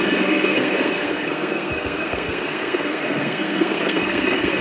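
Food processor motor running steadily, blending chickpeas and toasted sesame into a fine hummus paste: a constant whir with a thin high whine over it.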